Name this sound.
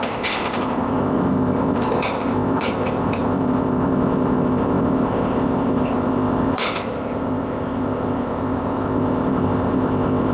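whisking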